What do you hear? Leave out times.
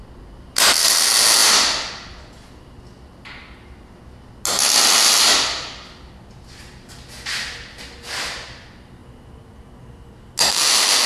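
MIG welder laying tack welds on a square steel tube post.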